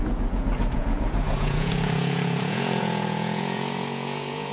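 Side-by-side utility vehicle's engine pulling away, with a low rumble at first, then the engine note rising in two steps about two and three seconds in before holding steady.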